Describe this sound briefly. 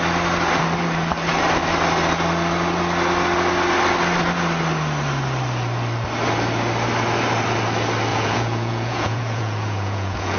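Car engine running on the move, heard from the bonnet.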